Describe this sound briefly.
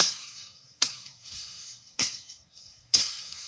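Roosters crowing several times, long pitched calls, with a run of sharp cracks from dry twigs and leaf litter underfoot in between.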